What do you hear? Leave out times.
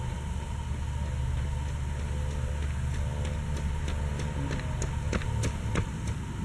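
Outdoor ambience with a steady low rumble.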